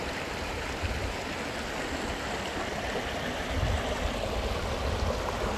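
A river running, a steady even rush of water, with a low rumble joining about three and a half seconds in.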